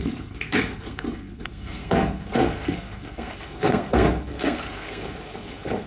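A string of sharp knocks and rustling scrapes from unpacking and handling the parts of a boxed shoe rack, loudest a little over one and a half seconds in and again around three and a half seconds in.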